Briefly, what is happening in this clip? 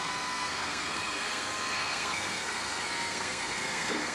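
Cordless drill with a 1/8-inch bit running steadily as it drills a pilot hole through an aluminium diamond plate rocker panel, its motor whine holding an even pitch.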